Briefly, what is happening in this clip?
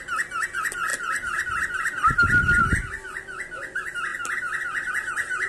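A room of caged pet birds calling.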